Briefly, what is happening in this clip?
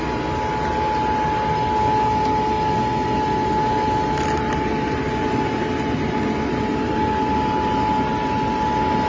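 Homemade vacuum cleaner, a cooling fan in an empty plastic bottle, running steadily with a motor whine and rushing air as its nozzle sucks over upholstery and carpet.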